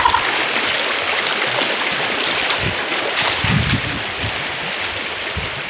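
Shallow stream running over rocks, a steady rushing that slowly gets fainter, with a brief high pulsed voice at the very start and a few low knocks of handling.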